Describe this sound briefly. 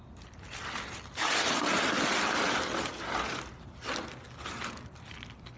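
Ice cubes clattering and crunching in a plastic tub as a husky wriggles on its back in them.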